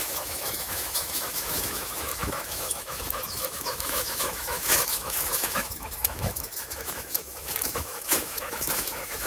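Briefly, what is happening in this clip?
A Rottweiler panting steadily close by, with crunching steps and rustling through dry leaves and stony ground.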